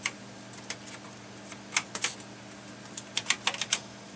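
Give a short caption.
Keys being typed on an Amstrad CPC 464's built-in keyboard. A few separate keystrokes come first.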